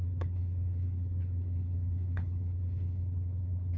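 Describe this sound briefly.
A purse seiner's engine runs with a steady low drone.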